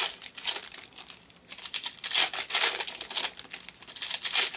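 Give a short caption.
Plastic wrappers of Donruss Optic basketball card packs being torn open and crumpled.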